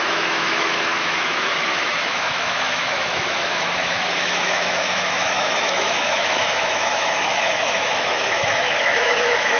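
00 gauge model trains running on a garden layout: a steady, faint hiss and hum of wheels and motors on the track.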